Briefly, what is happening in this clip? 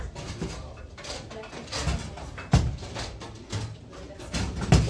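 Foosball game in play: irregular sharp clacks and knocks of the ball against the figures and the table walls, and of the rods being worked.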